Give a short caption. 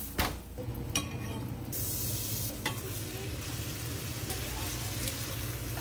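Chicken frying in a cast-iron skillet, a steady sizzle.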